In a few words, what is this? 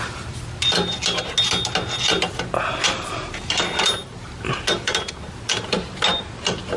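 brake hardware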